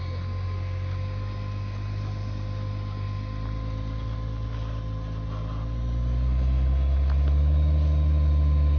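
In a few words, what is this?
buggy engine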